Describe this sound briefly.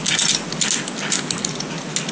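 Key being worked in an EVVA 4KS modular door cylinder: a run of small, irregular metallic clicks as the cylinder's key-verification mechanism reads the key.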